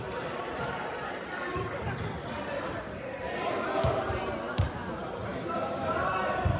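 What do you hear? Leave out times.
Echoing gym noise during a volleyball game.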